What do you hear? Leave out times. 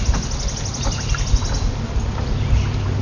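Outdoor ambience.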